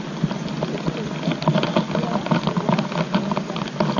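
Irregular soft crackling and rustling of grass and clothing close to the microphone as a person settles down on the ground next to it.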